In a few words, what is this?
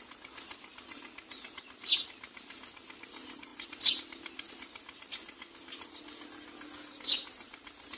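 bird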